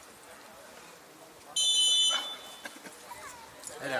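Referee's whistle: one short, steady, high-pitched blast about two seconds in, the signal that the penalty may be taken. Faint crowd voices run around it.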